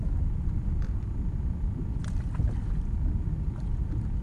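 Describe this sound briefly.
Low rumble of wind buffeting the microphone, with a few light clicks and knocks scattered through it.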